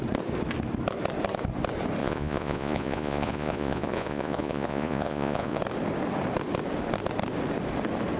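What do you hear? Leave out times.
Aerial fireworks display: shells bursting in a dense, unbroken barrage of bangs and crackling.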